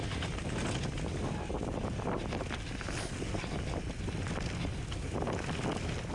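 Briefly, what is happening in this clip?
Wind rushing over the microphone during a fast mountain-bike descent, with the bike's steady clatter of small knocks and rattles over rough trail.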